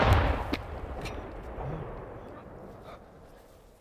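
The blast of an RPG-7 rocket launcher that has blown up on firing, fading as a rumble and echo over about three seconds, with a few sharp cracks through the tail.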